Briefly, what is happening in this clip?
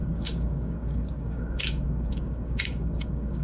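Magnetic fidget slider being thumbed back and forth, clicking sharply as its plates snap from one position to the next.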